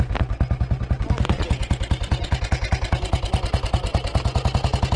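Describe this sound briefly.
A motorcycle engine idling steadily close by, with a fast, even pulse.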